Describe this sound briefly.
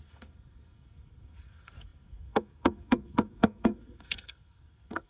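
Rapid hammering on coins and a screwdriver wedged into the seam between an old B60 transducer and the hull, driving them in to break its 5200 sealant bond. A few single knocks, a short quick run.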